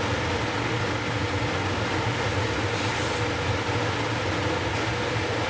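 Laminar-flow clean bench's blower fan running with a steady airflow rush and a constant low hum.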